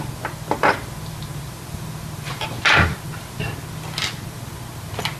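A few light clicks and knocks from a small screwdriver being handled and set down on a wooden table, the loudest a single knock about two and a half seconds in. A faint steady low hum runs underneath.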